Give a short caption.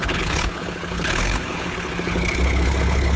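MAN D2676 inline-six common-rail diesel engine starting up.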